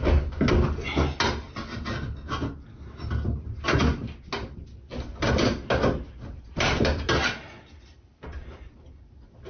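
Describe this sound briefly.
Flat pry bar prying the old bathroom exhaust fan's sheet-metal housing and its mounting screws loose from the ceiling.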